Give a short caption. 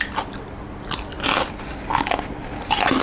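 A person chewing and crunching a mouthful of rice vermicelli and blanched vegetables, with many short, wet clicks of the mouth.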